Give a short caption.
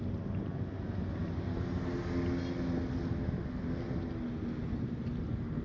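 Wind buffeting the microphone over the steady hum of a boat engine running in the harbour.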